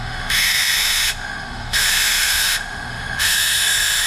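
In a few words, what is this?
grinder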